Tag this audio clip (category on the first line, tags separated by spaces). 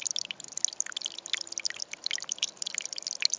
Soundscapes > Nature
creek river stream Water waterstream